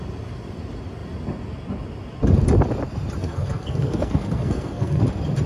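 Narrow-gauge steam train of the Zittau line running, heard from its open-top wagon close to the VII K locomotive: a loud low rumble with scattered knocks and clatter. It starts abruptly about two seconds in, after a quieter stretch of station ambience.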